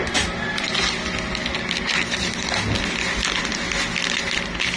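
Scattered light clicks and taps of kitchen utensils and containers against a bowl, with a few sharper knocks, as ground pepper is added to a calamansi marinade.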